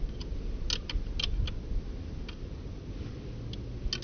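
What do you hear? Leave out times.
Scattered light clicks and taps of small hardware and tools being handled, some single and some in quick clusters, over a steady low hum.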